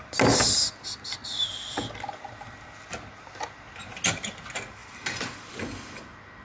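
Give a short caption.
Hands handling thin hookup wires and a tiny circuit board on a wooden desk: scattered light clicks and rustles.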